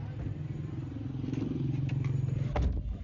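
Car engine idling with a steady low hum, and a car door shut with one loud thump about two and a half seconds in, followed by a smaller knock.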